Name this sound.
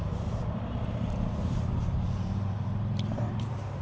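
car engine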